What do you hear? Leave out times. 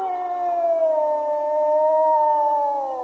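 Several wolves howling together, with long overlapping howls held at different pitches.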